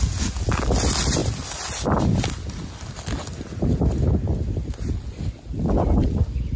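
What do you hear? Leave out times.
Wind buffeting the microphone in gusts.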